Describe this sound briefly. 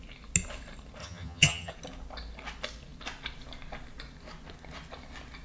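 Close-miked chewing of a mouthful of salad with iceberg lettuce, cucumber and avocado, with small wet mouth clicks throughout.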